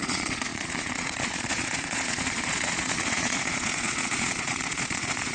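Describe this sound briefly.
Phantom Fireworks beer pack ground fountains burning.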